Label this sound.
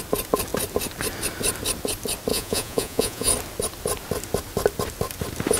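knife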